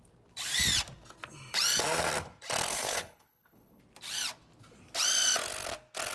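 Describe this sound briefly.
DeWalt cordless impact driver driving screws through plywood backing strips into a wood stud. It runs in a series of short bursts, the motor whine rising as each starts and falling as it stops.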